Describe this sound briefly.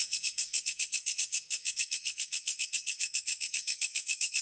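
Walang kecek, a bush cricket (katydid), stridulating.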